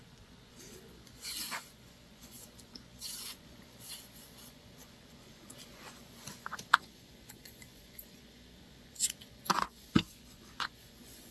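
Hands working loose yarn ends into a hand-knitted slipper with a tapestry needle: quiet rubbing and rustling of fuzzy yarn, with a few small sharp clicks and taps, most of them bunched together near the end.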